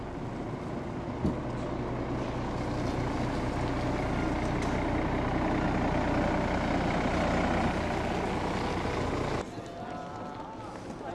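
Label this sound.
bus engine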